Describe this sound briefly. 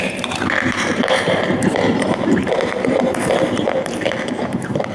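Crisp crunching and chewing of baked clay rolls in the mouth: many sharp cracks with wet mouth sounds between them.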